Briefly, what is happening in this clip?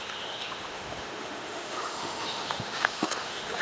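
Outdoor woodland ambience: a steady rush of flowing water with faint bird calls, and a few scattered knocks of footsteps on the path.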